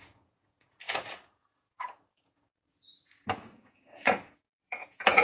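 Handling noises: about six separate short knocks and rustles as the cutting machine and its blower-fan mounting plate are picked up and moved by hand, the loudest about five seconds in.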